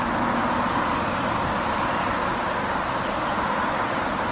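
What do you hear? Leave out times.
A distant jet airliner's steady rumble as it flies low past the airport.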